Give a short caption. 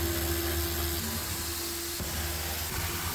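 Snap-on cordless ratchet motor running steadily, spinning off a 10 mm nut from the fuel pump flange on top of the fuel tank. Its pitch shifts a few times as the load changes.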